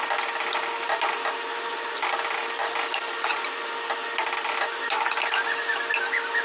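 Wooden spatula stirring, scraping and tapping in a metal pressure cooker as lumps of ghee melt in the heating pot, with scattered small clicks and crackles. A faint steady hum runs underneath.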